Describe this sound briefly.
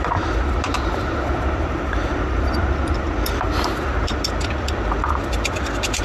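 Small metal clicks and clinks from reassembling an antique percussion pistol by hand.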